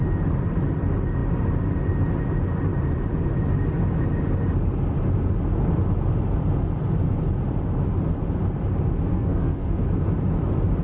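A vehicle driving at speed: a steady, loud rumble of engine, tyre and wind noise.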